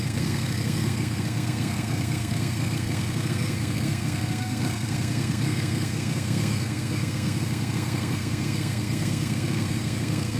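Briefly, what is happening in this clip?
Yamaha Vega ZR's four-stroke single, swapped to a Mio cylinder of 200cc, running steadily just after being kick-started. It is being test-run to check that the engine is still sound after long storage.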